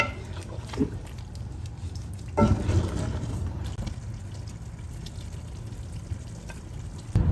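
Wooden spatula stirring chicken pieces in thick curry gravy in an aluminium pot, faint, with a few knocks and scrapes against the pot, the loudest about two and a half seconds in.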